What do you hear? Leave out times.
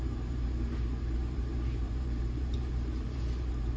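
Steady low hum inside an NJ Transit Multilevel rail coach standing still.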